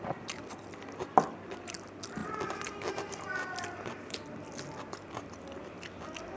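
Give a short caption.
Close-miked eating sounds: a person chewing, and fingers mixing rice on a steel plate.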